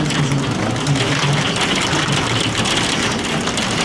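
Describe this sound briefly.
Hail falling, a dense rapid patter of hailstones hitting the ground and garden surfaces.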